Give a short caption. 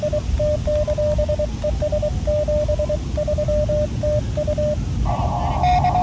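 Morse code on an Elecraft KX2 transceiver on 20 metres. The keyed sidetone beeps out dots and dashes as the operator sends with the paddle.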